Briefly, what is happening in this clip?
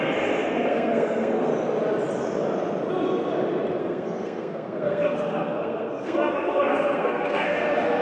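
Voices calling out across a reverberant indoor futsal hall.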